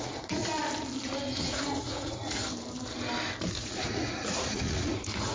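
Wooden spoon stirring grated carrots in a steaming nonstick pan, with a few sharp knocks of the spoon against the pan over a soft sizzle as the carrots cook down in their own water.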